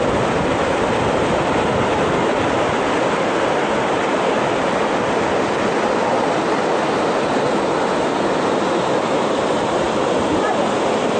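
Orekhovsky waterfall's lower cascade pouring into its plunge pool: a steady, unbroken rush of falling water.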